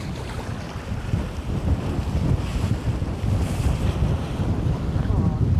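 Wind buffeting the microphone in an open boat: a loud, gusty low rumble, stronger from about one and a half seconds in and easing near the end.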